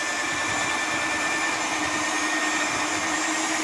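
KEN magnetic-base drill running steadily with a constant whine as its cutter bores slowly through the thick rubber of a ship's tyre fender. The rubber is smoking from the friction heat between the cutter and the tyre.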